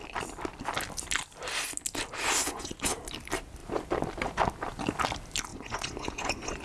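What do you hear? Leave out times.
Close-miked eating sounds: slurping and chewing spicy stir-fried instant noodles.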